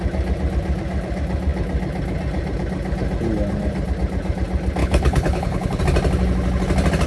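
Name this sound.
engine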